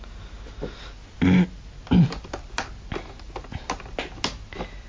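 Small clicks and taps of a hand tool and plastic fasteners as a motorcycle's rear cowl is unfastened. Two short voice sounds come about one and a half and two seconds in.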